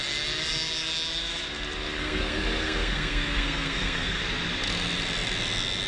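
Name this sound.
motorcycle engine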